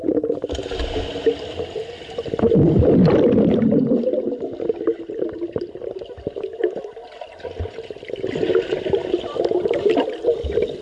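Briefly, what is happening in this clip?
Muffled churning and gurgling of swimming-pool water heard from under the surface, with surges of turbulence as swimmers kick and stroke close by. High sounds are damped.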